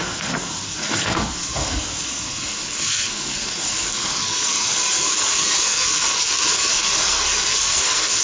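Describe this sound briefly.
Potato fries deep-frying in hot oil in a pot.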